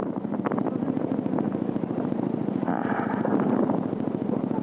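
Yamaha NMAX scooter's single-cylinder engine running through a leaky exhaust: a fast, even pulsing that swells briefly about three seconds in.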